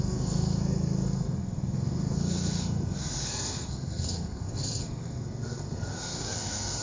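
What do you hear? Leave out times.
Small electric motor and gears of a radio-controlled dump truck whirring in many short stop-start bursts.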